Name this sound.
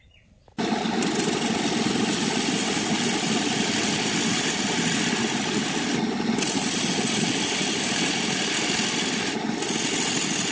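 wood lathe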